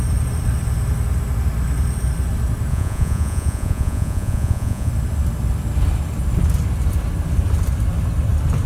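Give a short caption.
Scania DC9 inline-six diesel of a bus with a leaking turbocharger, heard from inside the bus as it drives. It gives a loud, high-pitched turbo whistle over a heavy engine drone.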